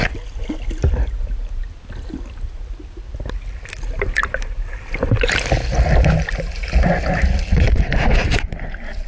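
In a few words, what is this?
water splashing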